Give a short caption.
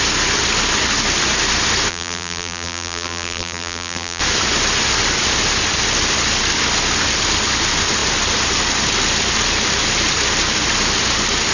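Steady rushing of water pouring through the paddles of a canal lock as the chamber fills or drains around two narrowboats, with a low steady hum underneath.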